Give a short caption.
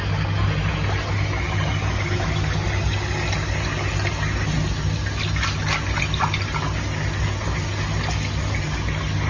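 Water running from a bathroom tap into a sink of water, with splashing and dripping as a baby monkey is washed and rinsed.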